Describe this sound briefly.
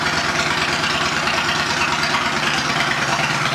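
Yamaha V Star 950's air-cooled V-twin engine idling steadily through aftermarket Freedom pipes, loud and close to the microphone.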